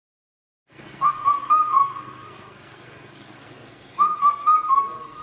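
A bird-like whistled call of four quick notes, starting about half a second in and repeated about three seconds later, over a faint steady low hum.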